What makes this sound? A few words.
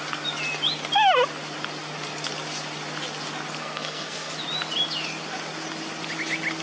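monkey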